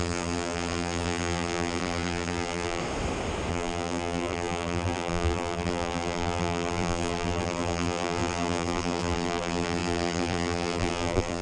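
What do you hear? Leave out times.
Ocean surf breaking and washing up a sandy beach, a steady rushing noise.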